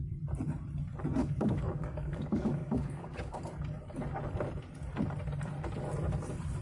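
Light clicks and scrapes as a live crab is handled and bound with string, over a steady low rumble.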